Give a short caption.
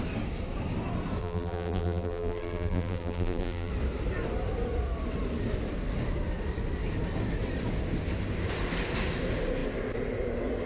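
Roller coaster train running along its track at speed: a loud, continuous rumble and clatter from the wheels on the rails.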